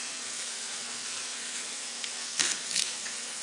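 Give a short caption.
T-bone steaks frying in olive oil, a steady sizzling hiss.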